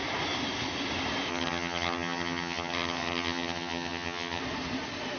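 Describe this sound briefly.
A Kolkata suburban electric multiple unit (EMU) train passing close by: a steady rumble of wheels on rail with scattered clicks over the rail joints.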